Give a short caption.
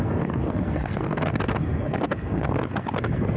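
Wind buffeting the microphone of a moving motorcycle, a loud, steady rush with irregular gusty thumps, over the motorcycle's engine and road noise.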